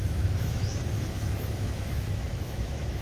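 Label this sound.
outdoor ambience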